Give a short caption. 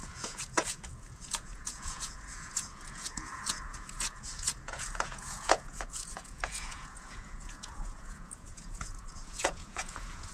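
Irregular small clicks, taps and crackling rustles, like hands working with material.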